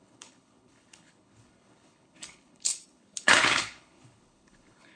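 Light clicks and taps of board-game cards and pieces being handled on a table, then a short, loud rush of noise lasting about half a second, roughly three and a half seconds in.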